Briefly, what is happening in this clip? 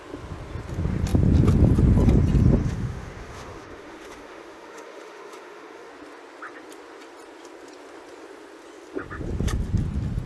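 Wind buffeting the microphone in gusts.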